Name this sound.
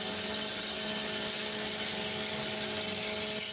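wood lathe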